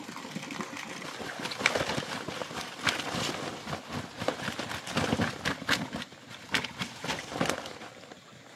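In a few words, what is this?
outdoor ambience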